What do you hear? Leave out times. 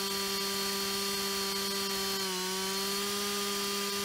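Cook's 3238 hydraulic band sawmill running with the mill left on, a steady pitched hum.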